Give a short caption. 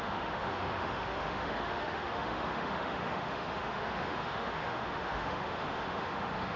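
Steady road traffic noise from a busy city street.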